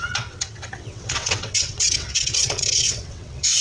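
Ratchet and long socket extension working the spark plugs loose in a 4.6-litre engine: scattered light metal clicks and rattles, with a quicker run of clicks near the end.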